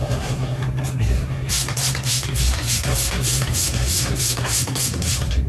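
A brush worked quickly in short, even strokes, about four a second, starting about one and a half seconds in and stopping near the end, over a steady low hum; soft rustling comes before it.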